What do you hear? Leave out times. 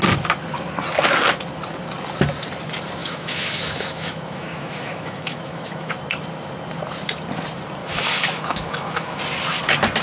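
Eating sounds close to the microphone: chewing, with scattered clicks and several sharper knocks spread through.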